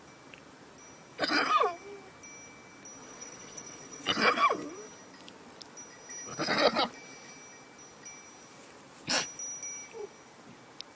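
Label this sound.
goat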